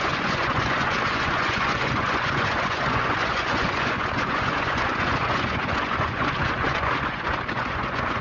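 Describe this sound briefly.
Steady rushing hiss of wind and road noise from a scooter riding at speed, with no clear engine note.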